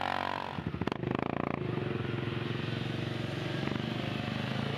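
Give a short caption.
ATV (quad bike) engines revving up and easing off under load on loose sand slopes, the pitch rising and falling, with the sound changing abruptly a few times.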